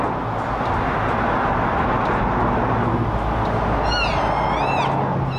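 Cow elk calling: a high, wavering mew about three and a half seconds in, then a shorter call that falls in pitch, over a steady hiss.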